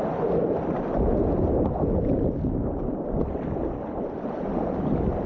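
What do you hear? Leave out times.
Water rushing and splashing along the bow and hull of a sea kayak surfing down waves, with wind buffeting the microphone.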